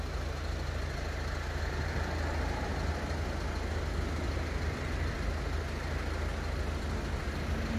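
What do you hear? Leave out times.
Surf breaking and washing up a sandy beach, with slow swells in the noise, over a steady low rumble.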